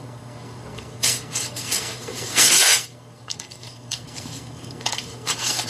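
Kitchen utensils and cookware clattering and clinking in short bursts over a low steady hum, with the loudest clatter about two and a half seconds in.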